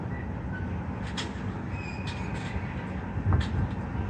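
Steady low rumble of construction machinery and road traffic at a large excavation site, with a few sharp metallic clanks, the loudest near the end.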